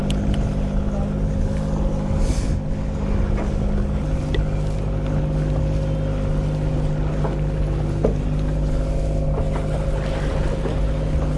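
Boat engine running steadily with a low hum, stepping down slightly in pitch about three and a half seconds in.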